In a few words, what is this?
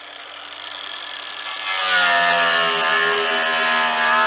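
angle grinder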